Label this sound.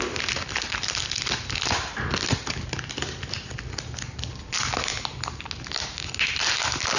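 zipper and slime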